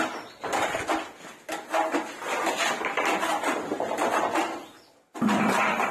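Irregular scraping and knocking from hand-work at a wall being puttied: a wooden straight-edge and tools against the wall, and wooden ladder and plank frames being shifted. The sound cuts out briefly near the end, then resumes with a louder knock.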